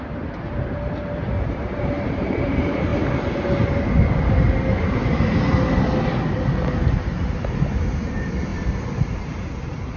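A train passing: a low rumble that swells to its loudest about four to six seconds in and then fades away, with a faint whine on top.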